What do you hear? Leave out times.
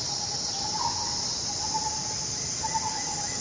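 Outdoor insect chorus: a steady, high-pitched drone throughout, with a short call repeating over and over at one pitch and scattered runs of quick ticks.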